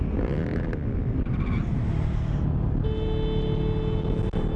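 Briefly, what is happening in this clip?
Motorcycle engine running under the wind rush of riding.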